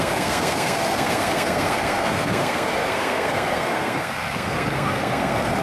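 Small waves breaking and washing up over a sandy shore: a steady surf wash.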